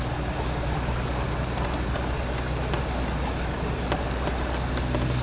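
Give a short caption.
Canal barge's engine running steadily under way: a low, even hum that holds without change.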